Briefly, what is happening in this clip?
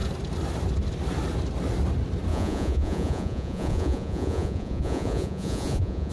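Automatic car wash heard from inside the car cabin: water spray and spinning wash brushes working over the roof and windshield, a steady rumbling wash with irregular thumps as the brushes hit the body.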